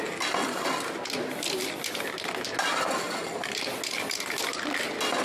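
Metal aerosol spray-paint cans being handled and worked against the poster: a run of sharp clicks and clinks, with a short hiss about two and a half seconds in. Crowd chatter murmurs underneath.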